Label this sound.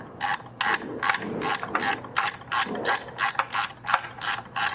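ratchet wrench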